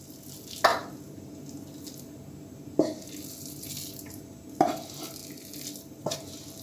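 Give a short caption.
Wooden spatula scraping thick coconut burfi mixture out of a non-stick kadhai into a metal tray.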